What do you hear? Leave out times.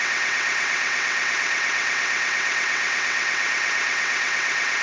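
Loud, unchanging static noise with a steady high-pitched buzz running through it: signal noise from a blank stretch of the video transfer, with no picture or recorded sound.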